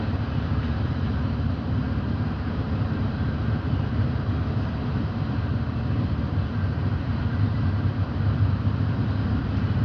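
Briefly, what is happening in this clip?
A steady low machine hum, like an engine running, swelling a little now and then.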